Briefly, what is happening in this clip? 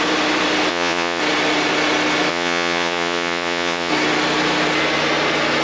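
Wood-Mizer LT40 portable sawmill running steadily, its engine and band saw going with a continuous hum and hiss.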